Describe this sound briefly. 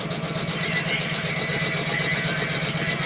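Computerized embroidery machine stitching steadily: rapid, even needle strokes over a steady motor hum.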